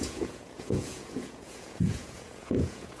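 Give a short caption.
Footsteps of thick rubber platform-soled creepers on a tile floor.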